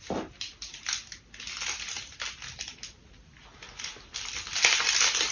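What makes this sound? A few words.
dog toy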